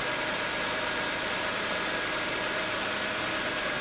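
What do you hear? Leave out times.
1998 Ford Taurus 3.0 L 24-valve V6 idling steadily, with a steady buzz over the engine sound. The owner hears this buzz only while the engine is cold and cannot tell where it comes from.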